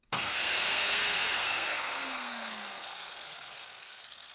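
Evolution R185SMS 185 mm sliding mitre saw's motor and blade spinning down: a whirring whine that cuts in suddenly, then falls in pitch and fades away over about four seconds as the blade coasts to a stop.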